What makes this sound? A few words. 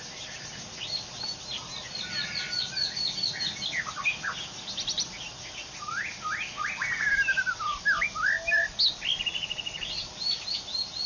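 bird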